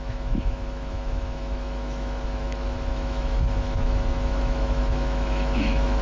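Steady electrical mains hum over a low rumble, slowly growing louder. A faint short sound comes about six seconds in.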